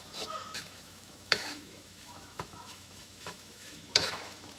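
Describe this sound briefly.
Wooden spoon scraping and tossing fried rice around a hot non-stick wok, with sizzling oil, in irregular strokes.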